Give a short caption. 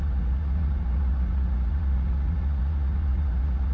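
A telehandler's engine running under load as its boom lifts a heavy framed wall.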